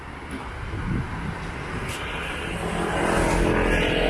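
Motor vehicle engine running with road noise, heard from a moving vehicle; the steady hum grows louder toward the end.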